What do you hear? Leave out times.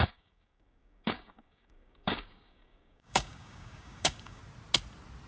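Obsidian-headed axe chopping into a cantaloupe.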